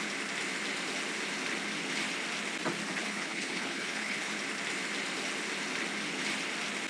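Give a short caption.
King fish (neymeen) steaks frying in shallow oil in a nonstick pan: a steady sizzle, with a few sharp clicks of a steel spatula against the pan.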